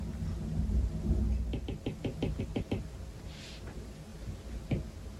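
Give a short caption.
Light clicks and taps.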